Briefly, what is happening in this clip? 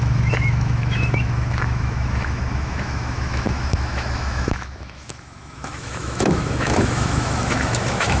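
Footsteps and handling noise around a parked Kia Optima sedan over a steady low hum.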